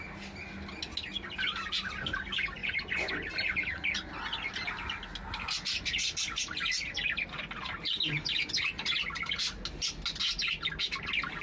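Several budgerigars chattering with rapid, high chirps and squawks, growing busier about five and a half seconds in.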